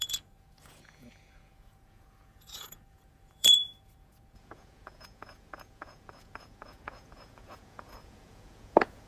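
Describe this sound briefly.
Flint core being shaped with a handheld knapping hammer: sharp clicks and glassy clinks as small flakes are struck off.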